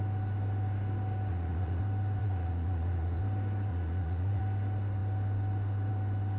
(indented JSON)
{
  "title": "Yerevan, Arménie - Using the lift",
  "date": "2018-09-02 11:40:00",
  "description": "Using the very old lifts of the Nairy 74 building. One is not working.",
  "latitude": "40.20",
  "longitude": "44.52",
  "altitude": "1169",
  "timezone": "Asia/Yerevan"
}